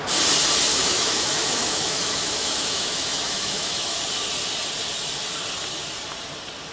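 Compressed air hissing from the stopped passenger train, most likely its air brakes venting. The hiss starts suddenly just after the start and slowly dies away over about six seconds, over a low steady rumble.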